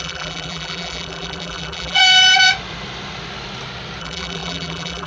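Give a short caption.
Steady engine and road noise heard inside a vehicle's cab.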